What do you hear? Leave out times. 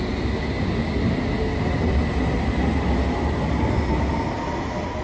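London Underground S7 stock train accelerating out of the platform: wheels rumbling on the rails under a slowly rising electric whine.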